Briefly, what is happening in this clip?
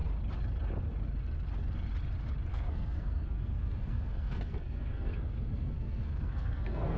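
Fishing boat's engine running steadily, a deep hum under a wash of wind and water.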